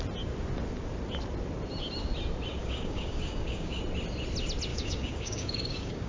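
A small bird calling in a rapid run of short repeated chirps, ending with a few quick downward-sweeping notes, over a steady low outdoor rumble.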